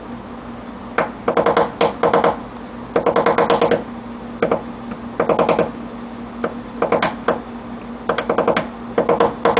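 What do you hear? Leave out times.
Downy woodpecker pecking into a mud-dauber nest's dried mud casing to get at the larvae: irregular bursts of rapid sharp taps with short pauses between.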